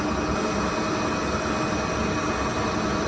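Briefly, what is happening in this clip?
CNC lathe running while machining a metal bar, a steady machine noise with several high whining tones.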